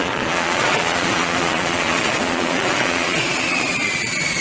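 Steady loud roar of an F-35B Lightning II's jet engine and lift fan during a vertical landing on a ship's deck. About three seconds in, a thin whine comes in and slowly falls in pitch.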